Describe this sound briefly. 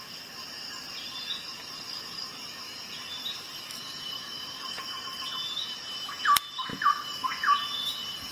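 Steady high chorus of chirping insects, with short bursts of quick bird chirps several times.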